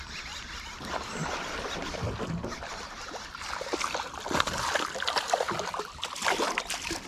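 Water splashing with scattered clicks and knocks around a small boat as a hooked largemouth bass is brought in. The sounds get busier from about three and a half seconds in and die down near the end.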